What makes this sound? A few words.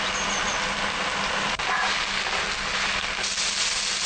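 frying food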